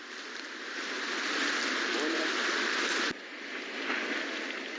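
A rushing noise that swells for about three seconds, breaks off suddenly, then goes on lower and steadier.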